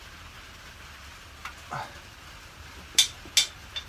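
A few sharp metallic clicks close together in the last second or so, from a spanner working the 14 mm bottom bolt of a Yamaha MT-07's rear shock.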